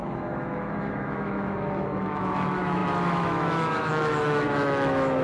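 Continental O-200 piston engines of Formula One racing planes droning as they fly by. From about two and a half seconds in one plane passes close: the sound gets a little louder and the pitch falls as it goes by.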